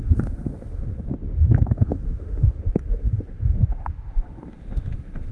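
Low wind rumble on the microphone, with irregular thumps and sharp clicks scattered through it.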